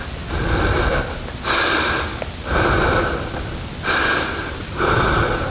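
A person breathing heavily close to a helmet microphone: about three breaths, each a short hissy intake followed by a longer exhale.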